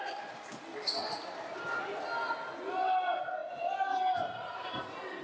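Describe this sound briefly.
Basketballs bouncing on a hardwood gym floor as players dribble and run the court, with shouting voices of players and spectators, all echoing in a large gymnasium.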